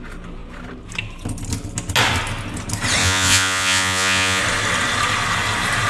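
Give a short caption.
Kitchen tap running into a sink: a short run of water, a pause with a few clicks and knocks.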